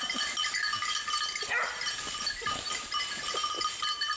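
Bells on a pack of scent hounds jingling steadily as the dogs work a scent through the undergrowth, with a couple of short falling cries from a hound.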